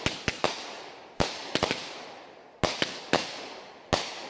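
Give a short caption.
Consumer aerial fireworks cake (multi-shot repeater) firing a long, irregular string of sharp bangs, often two or three in quick succession. The shots fade off between volleys as the shells launch and burst overhead.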